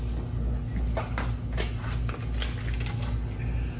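A few short, sharp clicks and light knocks from hands working over a wooden board on a workbench, bunched in the middle seconds, over a steady low hum.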